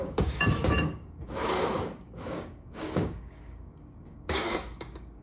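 Steel transmission gear-train parts being handled on a workbench: the output shaft, planetary carrier and thrust washers are picked up, slid and set down in a series of clunks and scrapes. One clunk about half a second in has a brief metallic ring.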